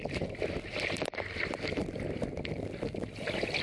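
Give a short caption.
Water rushing, splashing and slapping over the deck of a sea kayak in rough seas, mixed with wind buffeting the microphone, with frequent sharp knocks and crackles as spray and waves hit.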